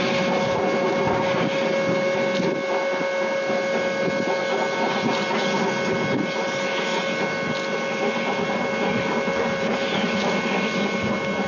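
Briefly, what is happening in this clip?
1910 SLM steam rotary snowplow Xrotd 9213 cutting through deep snow: a rushing, crackling wash of thrown snow with scattered knocks, over a steady whining hum.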